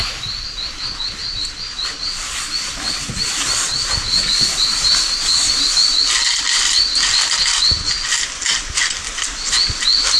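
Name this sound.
chirping wildlife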